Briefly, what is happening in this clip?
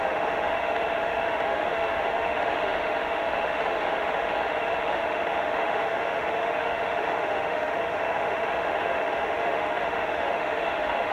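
Film projector running steadily behind silent home-movie film, a constant mechanical whirr and clatter with a steady hum.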